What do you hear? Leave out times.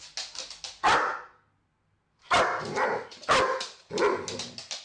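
German shepherd barking loudly in quick runs of barks.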